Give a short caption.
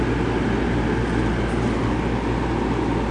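Iwata airbrush spraying paint onto a wooden lure to lay thin detail lines.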